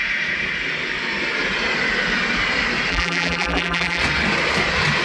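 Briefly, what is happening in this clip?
Steady running noise of model trains on the track.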